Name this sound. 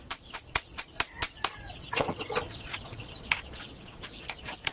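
hammer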